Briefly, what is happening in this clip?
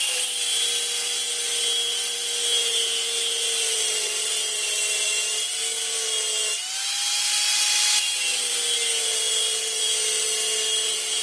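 Angle grinder with a thin abrasive cut-off disc cutting a threaded steel rod, its motor whining steadily over a hissing grind.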